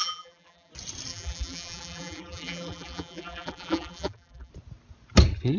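Water running from a garden hose and splashing onto a car wheel and into a bucket for about three seconds. Near the end, loud sharp knocks of a hammer against a wall begin.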